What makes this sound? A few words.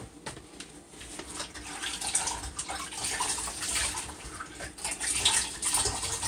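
faucet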